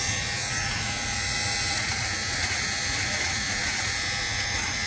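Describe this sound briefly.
Kemei electric trimmer running with a steady buzz as its blade is worked over mustache stubble.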